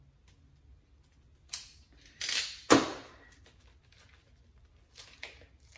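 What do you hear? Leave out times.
Paper wrapping being torn open and rustled by hand, in a few short bursts.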